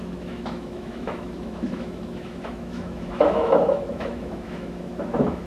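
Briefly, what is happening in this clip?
Wooden furniture handling in a room.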